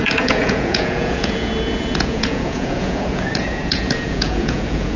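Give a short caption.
Irregular clicks of buttons being pressed on a Sony Ericsson mobile phone, scattered throughout over a steady low background noise.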